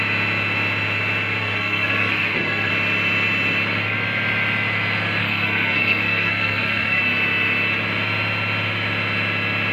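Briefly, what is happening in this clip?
Caterpillar diesel engine of a Ford 9500 boom truck running steadily to power the crane while its boom and hook are moved, with a steady high whine over the engine.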